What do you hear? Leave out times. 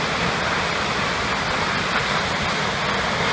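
Steady roar of the Düden waterfall, about 33 m high, falling off a sea cliff into the sea, with no let-up.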